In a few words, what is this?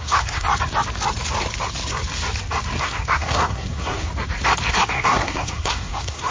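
dog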